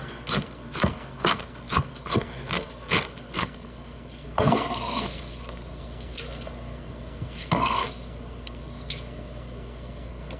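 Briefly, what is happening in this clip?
Chef's knife chopping celery on a wooden cutting board.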